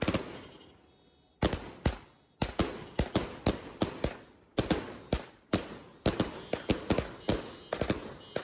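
A 100-shot repeater cake firework firing shell after shell: sharp bangs as the shells launch and burst. A short pause about half a second in, then a rapid steady volley of about three bangs a second.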